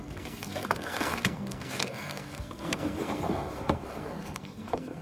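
Handling noise on a wooden tabletop: a few soft knocks and clicks as a jar and a vacuum sealer are set down, with brief rustling of a plastic vacuum bag.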